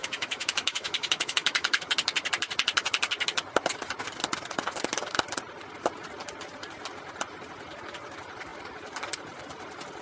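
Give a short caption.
Rapid hand strikes on a man's head in a barber's head massage.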